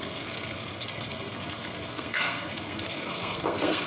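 Soybean curry gravy bubbling and sizzling steadily in a steel pan over the gas flame, with one sharp knock about halfway through. Near the end a spoon starts stirring the freshly added cream into the gravy in short scraping strokes.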